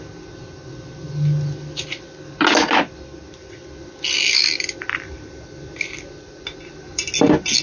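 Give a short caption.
A steel pipe and a metal welding electrode holder being handled and set down on a table: a few sharp metallic clinks and knocks.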